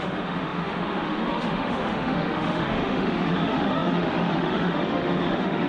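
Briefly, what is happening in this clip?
Two German steam locomotives, a class 52 and a class 95, running side by side with their trains, growing louder as they approach. The pitch falls as they come close.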